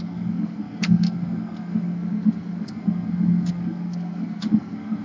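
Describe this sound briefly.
Exhaust fan running with a steady low hum that swells unevenly. Scattered light clicks come from a screwdriver and wires being handled in a laptop chassis.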